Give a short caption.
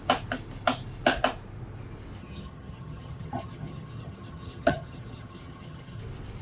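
A bristle brush wet with liquid scrubbing the inside of a mini inverter welding machine, over its circuit board and parts, in several bursts of quick scratchy strokes.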